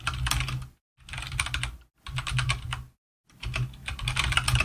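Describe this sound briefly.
Typing on a computer keyboard in four short bursts of rapid key clicks, with brief dead silences between them.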